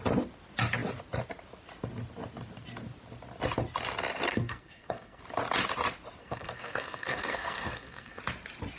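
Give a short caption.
Packaging on a DVD box set being torn open and crinkled by hand: irregular crackles and tearing noises.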